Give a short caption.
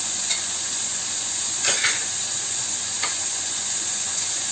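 Chicken pieces and chopped onion frying in a nonstick pan on a low flame, giving a steady sizzle. A few light knocks come through it.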